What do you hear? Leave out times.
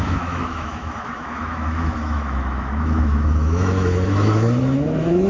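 Straight-piped Ferrari 458 Italia's V8 idling with a steady low note.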